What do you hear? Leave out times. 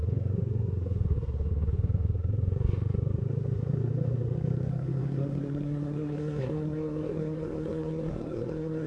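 Sport motorcycle engine running steadily while riding.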